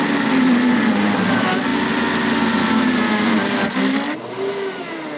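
Vitamix blender running loud on high, crushing ice into a thick ice-cream mix as a tamper presses the cubes down into the blades. A little over four seconds in, the motor is switched off and spins down.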